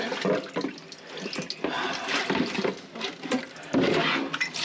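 Water sloshing and splashing in a blocked kitchen sink, uneven, with a few short knocks and a louder surge about four seconds in.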